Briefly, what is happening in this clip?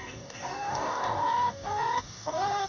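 Chickens clucking and calling, several birds at once.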